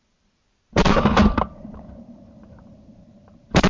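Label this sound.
shotgun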